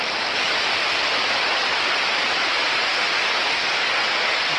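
A steady, even rushing noise like hiss or falling water, holding at one level without a break.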